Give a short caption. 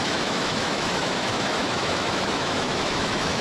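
Shallow rocky stream rushing over boulders, a steady rush of water.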